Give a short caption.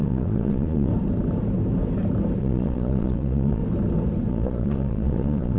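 Steady low rumble of wind and road noise on a bicycle-mounted action camera's microphone as a road bike climbs in a group of riders.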